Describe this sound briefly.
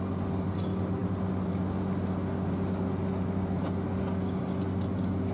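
Steady low drone of running engines and machinery, with a few light metallic clinks and knocks scattered through it.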